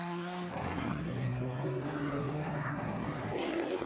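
Car engine running and revving, its pitch sliding down and back up as the revs change.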